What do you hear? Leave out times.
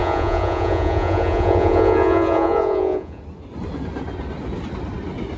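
Diesel freight locomotive's air horn sounding the grade-crossing signal: long, long, short, long.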